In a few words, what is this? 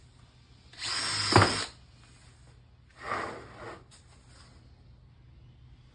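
cordless drill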